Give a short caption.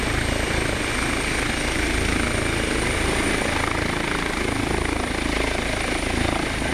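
Airbus EC135 (H135) rescue helicopter lifting off and climbing away: steady turbine and rotor noise.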